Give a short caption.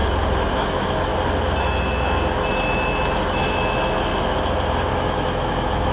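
A TransPennine Express Class 185 diesel multiple unit idling at the platform.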